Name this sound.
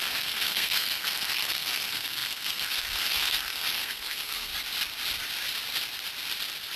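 leaves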